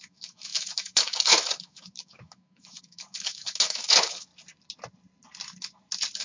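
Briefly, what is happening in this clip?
Foil hockey card pack wrappers being torn open and crinkled by hand.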